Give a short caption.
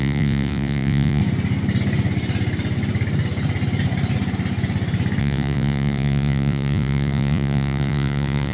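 A small engine running steadily, with an even low hum.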